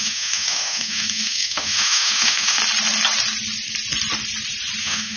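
Butter-coated bread rolls sizzling on a hot stovetop grill pan: a steady high hiss with small scattered crackles.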